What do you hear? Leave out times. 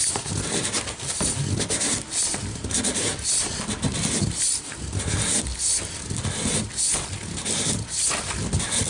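Oil filter cutter's wheel scraping around the steel can of a Purolator L10111 oil filter as the filter is turned by hand against it, in uneven repeated rasps.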